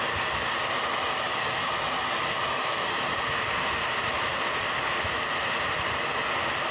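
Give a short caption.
Handheld hair dryer running steadily on the iPad, a loud continuous blowing whir.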